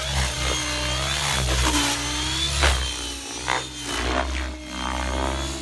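Radio-controlled model helicopter in flight, its motor and rotor whine rising and falling in pitch as it manoeuvres.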